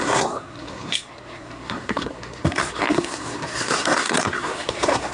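A blade slitting the packing tape along the seam of a cardboard box, in irregular scratching strokes with cardboard rustling and a few sharp clicks.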